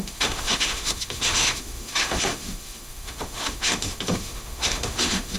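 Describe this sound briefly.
Water draining from a washing machine's small emergency drain hose at the pump filter, trickling and dripping, with irregular small clicks of the plastic hose, flap and filter cap being handled.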